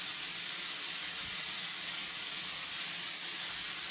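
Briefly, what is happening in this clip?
Steady hiss of escaping steam from a standing GWR steam tank locomotive.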